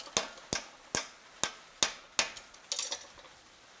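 Hand hammer striking a red-hot steel bar clamped in a bench vise, bending it over the jaws into a hook: seven sharp blows at about two or three a second, then a couple of lighter taps about three seconds in before it stops.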